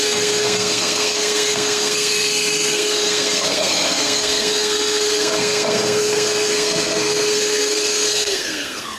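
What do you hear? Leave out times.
RIDGID 18-volt compact hand vacuum, with its brushed (not brushless) motor, running at a steady pitch while it sucks up a pile of dirt and sawdust.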